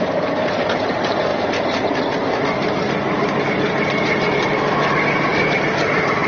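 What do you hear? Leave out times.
Ride-on 5-inch gauge miniature train running along its track.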